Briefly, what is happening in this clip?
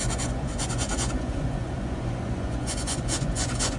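Wooden graphite pencil sketching on sketchbook paper.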